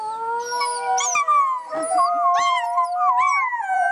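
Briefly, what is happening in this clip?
A litter of wolf pups howling together, several high voices overlapping and wavering up and down in quick glides.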